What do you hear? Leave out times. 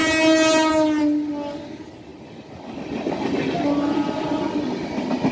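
Express train's locomotive horn sounding a long blast.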